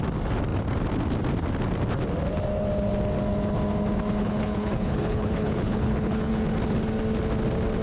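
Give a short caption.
Yamaha YZF-R6 inline-four sport bike engine running at highway speed, heard together with rushing wind.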